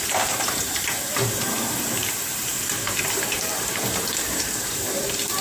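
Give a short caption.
Potato fries deep-frying in a pan of hot oil, sizzling steadily, with scattered clinks and scrapes of a metal slotted skimmer against the pan as the fries are lifted out.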